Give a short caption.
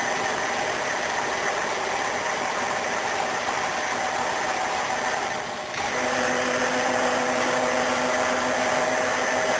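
Phoebus PBM-GVS 300A milling machine running, a steady mechanical hum with a gear whine of several steady tones.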